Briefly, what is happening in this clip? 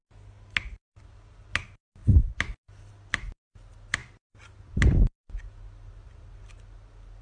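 Diamond-painting drill pen pressing square resin drills onto the sticky canvas.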